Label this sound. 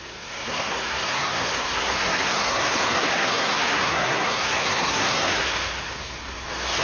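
surf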